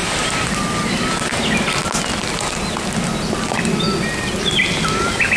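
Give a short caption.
Several wild birds singing, overlapping chirps and trills.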